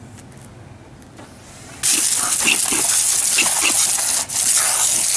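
Water spraying from a PVC undercarriage washer wand, a loud steady hiss of jets striking the pavement and the underside of an SUV, starting abruptly about one and a half seconds in after a quiet start, with a brief dropout near four and a half seconds in.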